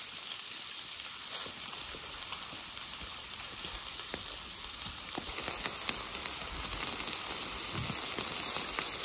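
Pork ribs sizzling in a wire grill basket over glowing charcoal: a steady hiss with many small crackles, growing a little louder after the middle, with one sharper pop about five and a half seconds in.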